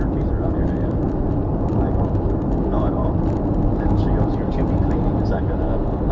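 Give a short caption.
Steady road and engine noise inside a car's cabin while cruising at highway speed.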